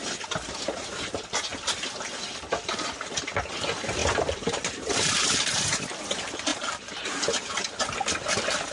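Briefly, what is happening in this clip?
Wild boar eating wet feed from a basin: steady slurping and chomping, many short wet clicks.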